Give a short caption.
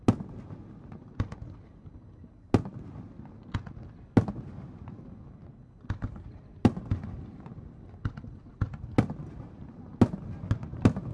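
Fireworks display.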